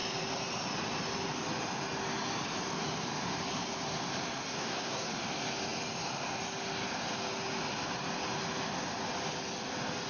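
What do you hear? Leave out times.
Steady jet aircraft engine noise: a constant rushing whine with a high steady tone.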